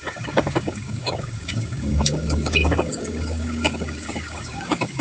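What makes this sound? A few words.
plastic shelf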